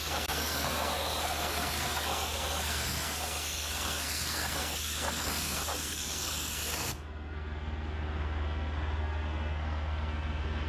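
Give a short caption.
Compressed-air gravity-feed spray gun spraying automotive primer.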